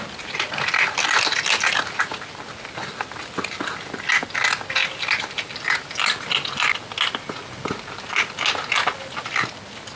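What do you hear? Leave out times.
Cats crunching and chewing dry sev, the crisp fried gram-flour noodle snack: quick, irregular clusters of small crisp crunches.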